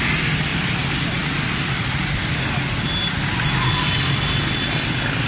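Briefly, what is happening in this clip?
Dense street traffic of motorbikes and cars running through a rain-wet intersection: a steady mix of engine rumble and tyre hiss on the wet road.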